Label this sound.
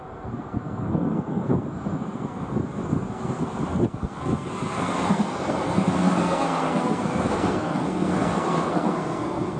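train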